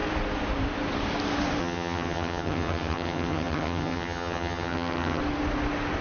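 Engine of a traditional tuna fishing boat running steadily with a constant drone, over a rush of wind and sea water.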